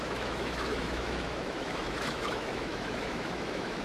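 Fast, shallow river riffle rushing steadily over a rocky bed, an even hiss of moving water.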